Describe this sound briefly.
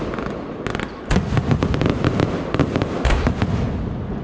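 Aerial firework shells bursting overhead in volleys of sharp bangs and dense crackling, with short lulls between volleys.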